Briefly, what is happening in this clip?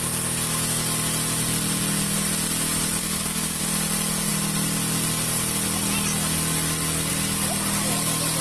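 Small engine-driven water pump sets running steadily, with a wavering, throbbing note.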